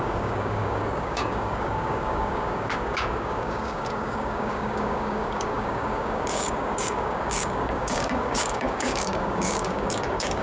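Metal tool clicks and clinks as a compressor bleed valve is fastened onto a PT6A-67P turboprop engine: a few scattered taps in the first half, then a quick run of sharp ratchet clicks as the mounting bolts are driven in. A steady background hum runs underneath.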